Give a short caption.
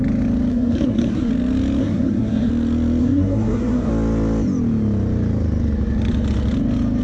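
Sport ATV engine running at riding speed, the revs rising and falling repeatedly under throttle.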